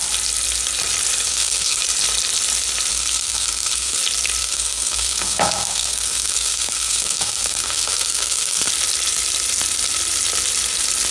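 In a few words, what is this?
frying onions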